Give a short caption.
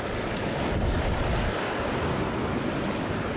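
Sea surf breaking and washing over shore rocks.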